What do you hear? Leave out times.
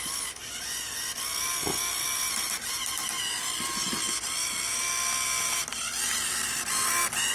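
Motorised Cat Links spinning-wand cat toy running: its small motor and gears whir steadily, the pitch wavering up and down as the wand swings around, with a few sharp clicks.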